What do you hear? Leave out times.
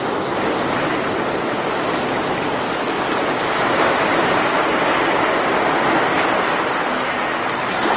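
Recorded ocean surf: a steady wash of waves, the ocean sound that plays through speakers built into the sculpture.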